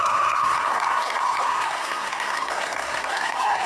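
A crowd of children cheering and shouting with long high "woo" calls, over clapping. It starts suddenly and swells again about three seconds in.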